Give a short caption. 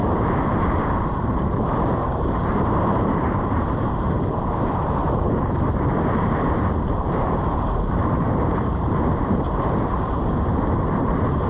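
Steady wind rushing over the microphone of a fast-moving skier's camera, mixed with skis sliding on groomed snow.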